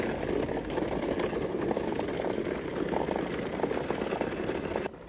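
Hard plastic wheels of a toddler's push-along ride-on car rolling over rough asphalt: a steady rattle that cuts off suddenly near the end.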